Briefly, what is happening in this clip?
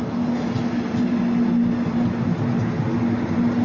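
Electric regional train of double-deck coaches hauled by a class 111 electric locomotive, running by on the track.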